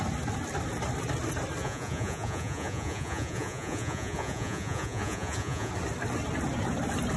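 Jaw crusher running with a steady low rumble while the rock in its chamber is crushed and sinks between the jaws, with faint scattered cracks and knocks of breaking stone.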